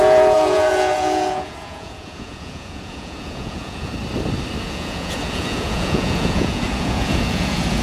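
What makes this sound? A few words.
train horn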